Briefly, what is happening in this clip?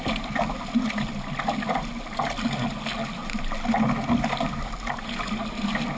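Water splashing and rushing along a six-person outrigger canoe's hull and float while the crew paddles, with paddle blades entering the water in uneven, repeated strokes.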